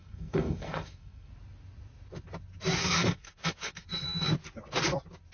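A drill driving a screw into wood. It starts with a loud run about two and a half seconds in, then comes several quick pulses with a thin whine as the screw is snugged down. Two fainter sounds come about half a second in.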